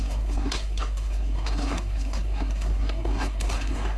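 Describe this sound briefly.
Close-up crunching and chewing of soft freezer frost: irregular crisp crackles as frost chunks are bitten and chewed.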